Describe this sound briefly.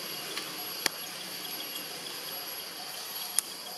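Steady insect chorus of crickets or cicadas, a continuous high-pitched buzz, with a few sharp isolated clicks.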